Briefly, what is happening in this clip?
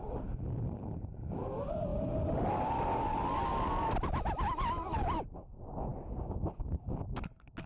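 FPV racing quadcopter's brushless motors and props whining, the pitch rising and falling with the throttle.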